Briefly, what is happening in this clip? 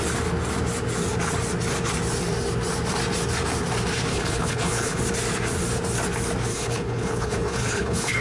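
Paper towel, dampened with Windex, rubbing and wiping across the face of a Volvo semi-truck instrument cluster: a continuous scratchy rubbing with quick back-and-forth strokes.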